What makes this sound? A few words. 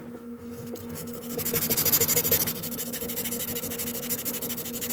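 sandpaper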